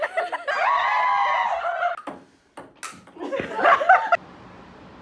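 Excited high-pitched shouting and squealing voices. About two seconds in come a few sharp table tennis ball clicks off the paddles and table, followed by a short burst of yelling that cuts off suddenly.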